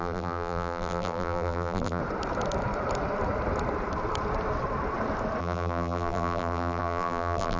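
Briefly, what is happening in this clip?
Electric bike's motor whining while riding.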